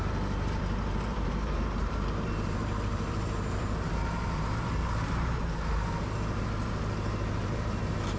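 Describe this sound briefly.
Heavy diesel engine of farm harvest machinery running steadily.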